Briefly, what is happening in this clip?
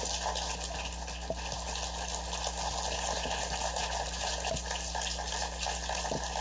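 Audience applauding.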